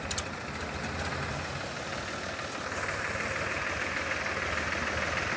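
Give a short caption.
Escorts Powertrac 434 tractor's three-cylinder diesel engine running steadily.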